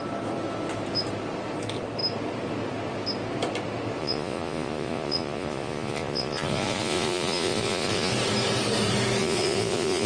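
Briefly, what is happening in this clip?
Erbium (Er:YAG) ablative resurfacing laser at work.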